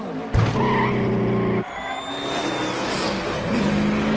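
Race-car engines at speed, with tyre squeal. A loud, steady engine note cuts in suddenly about half a second in and stops abruptly just under two seconds in.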